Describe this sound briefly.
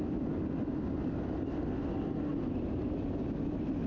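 Yamaha R15M's single-cylinder engine running under way, with a steady rush of wind.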